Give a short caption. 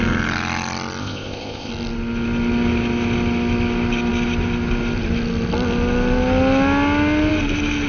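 Sportbike engine heard on board at speed.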